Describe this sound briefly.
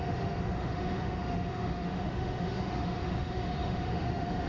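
Small plane's engine heard from inside the cabin while the plane rolls along the tarmac: a loud, steady drone with a constant high whine over a deep rumble.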